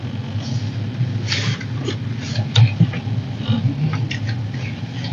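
Low, steady rumble of a car heard from inside the cabin, with a few faint clicks and taps scattered through it.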